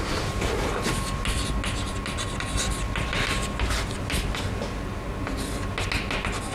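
Chalk tapping and scratching on a chalkboard as words are written by hand. The strokes are faint, short and sharp, with a run of taps in the first half and another cluster about five and a half seconds in.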